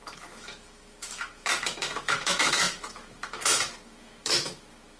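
Akai GXC-39D cassette deck's cassette well and door being handled with the tape stopped: a string of sharp plastic clicks and clacks as the cassette is worked in the well, with two of the loudest knocks near the end.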